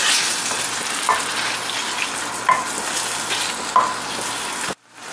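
Onion-tomato masala sizzling in oil in a stainless steel kadai while a wooden spatula stirs it, with a little water just mixed in; the spatula knocks sharply against the pan three times.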